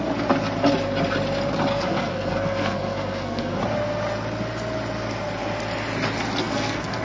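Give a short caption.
Xiniu wheeled excavator running steadily with a wavering whine as it digs, its steel bucket scooping and scraping soil. Scattered sharp knocks and clunks come from the bucket and arm.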